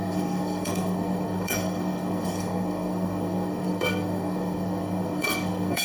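A metal spoon and fork clinking and scraping on a ceramic plate of fried rice while eating: about six separate sharp clinks, the loudest near the end, over a steady low hum.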